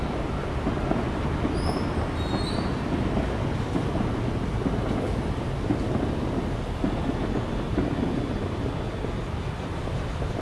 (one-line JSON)
{"title": "同心園, 苗栗市 Miaoli City - Next to the tracks", "date": "2017-03-26 16:33:00", "description": "The train runs through, Next to the tracks, Fireworks sound, Bird call, Dog sounds\nZoom H2n MS+XY", "latitude": "24.56", "longitude": "120.82", "altitude": "53", "timezone": "Asia/Taipei"}